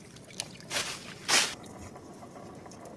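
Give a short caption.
Trickling spring water with a few short splashing, squelching steps.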